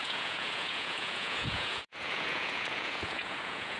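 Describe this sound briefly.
Steady rain falling, a dense even hiss.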